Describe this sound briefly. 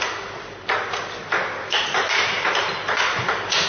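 Table tennis rally.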